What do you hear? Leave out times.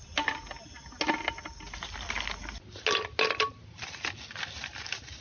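Snail shells clicking and clinking against the inside of a clay pot and against each other as they are dropped in by hand, in several short clusters of sharp clicks.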